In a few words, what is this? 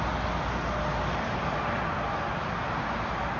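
jet engine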